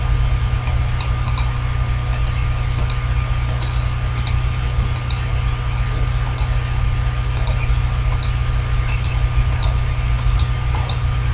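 Computer mouse button clicks, two dozen or so, many in close pairs, as word boxes are picked up and dropped one after another. A steady low hum lies underneath.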